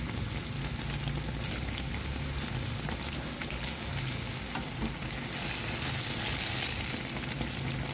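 Battered banana slices deep-frying in hot oil over high heat: a steady sizzle with scattered crackling pops, swelling louder about six seconds in.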